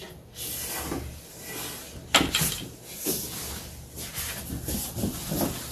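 White wooden crib side rails being handled and set down on cardboard packaging: scraping and rustling with a few knocks, the sharpest about two seconds in.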